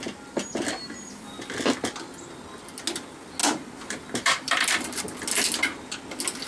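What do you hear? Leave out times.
Irregular metallic clinks, knocks and scrapes from hand tools working apart a vacuum cleaner motor, a screwdriver prying at it in a steel bench vise.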